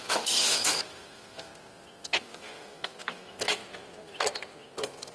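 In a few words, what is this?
footsteps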